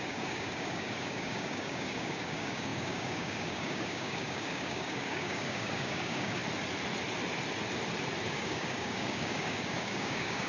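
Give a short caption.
Shallow river rushing over rocks.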